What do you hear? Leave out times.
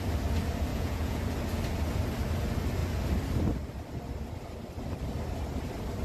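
Steady low engine drone and road noise from inside a moving intercity bus's cabin.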